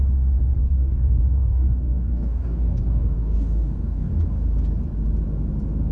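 Steady low rumble of engine and road noise heard from inside a moving vehicle's cabin, with a few faint ticks in the middle.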